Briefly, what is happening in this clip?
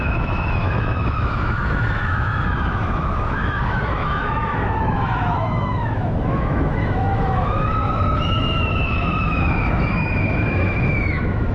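Riders screaming on the Expedition Everest roller coaster. Several overlapping long cries rise and fall over the steady noise of the moving train and the wind.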